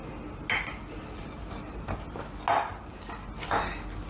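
Kitchenware clinking and knocking: a few short, sharp knocks, the loudest about two-thirds of the way in.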